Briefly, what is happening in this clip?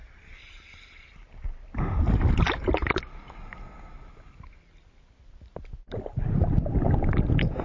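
Scuba diver breathing on a regulator underwater.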